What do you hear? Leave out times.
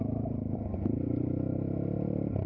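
Geon Dakar GNS300 enduro motorcycle's single-cylinder engine under way, ridden with its exhaust baffle insert removed.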